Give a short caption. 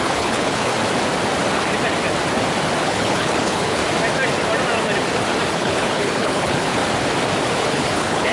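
River rapids: white water rushing steadily over rocks in a loud, even noise.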